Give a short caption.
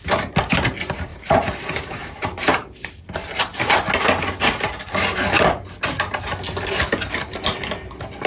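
Packaging and paper instructions being handled: irregular rustles, scrapes and light clicks.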